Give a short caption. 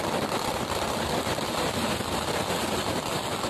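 A long string of firecrackers going off in a rapid, unbroken run of sharp cracks, loud throughout.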